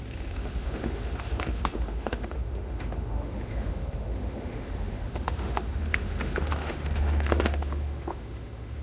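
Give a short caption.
Plastic soda bottles crackling and crunching under a slowly rolling car tyre, over a steady low rumble.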